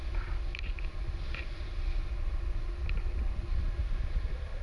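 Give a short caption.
Wind buffeting the microphone over the rush of water past a sailing catamaran's hulls as it moves through the waves at sea.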